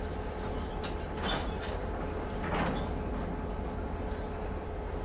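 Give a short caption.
Diesel freight train on the tracks.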